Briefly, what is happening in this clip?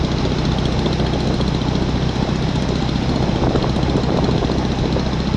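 An engine running steadily at an even, low hum, over a haze of background noise.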